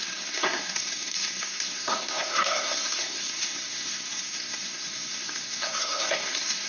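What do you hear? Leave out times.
Chopped okra sizzling in hot oil in a non-stick frying pan while a spatula stirs and scrapes it, with frequent clicks and scrapes of the spatula against the pan. The okra is being lightly browned to take away its starch.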